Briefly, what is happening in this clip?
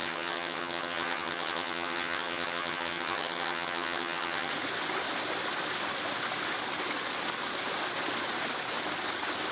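Small stone-ledge waterfall in a garden pond splashing steadily.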